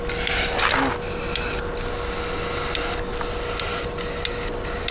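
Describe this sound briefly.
Propane roofing torch burning with a steady hiss and a faint steady whistle as it heats a torch-down roofing membrane patch, with sharp crackles now and then.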